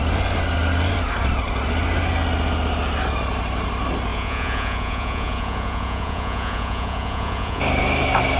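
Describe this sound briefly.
Triumph Tiger 900 Rally Pro's three-cylinder engine running under load on a steep uphill climb, a steady low hum whose pitch rises and falls with the throttle a couple of times.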